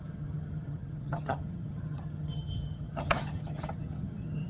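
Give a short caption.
Paper and cardboard being handled: a glossy flyer and a manual rustling and scraping as they are lifted and leafed through in a cardboard box.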